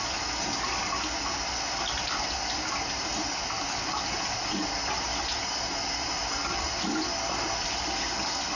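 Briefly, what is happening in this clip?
Bathroom sink faucet running steadily as hands are washed under the stream, with small splashes now and then.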